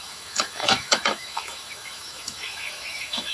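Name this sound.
bait boat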